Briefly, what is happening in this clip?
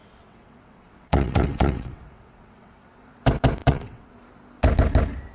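Balloons filled with homemade flammable gas exploding one after another as a torch flame is held to them.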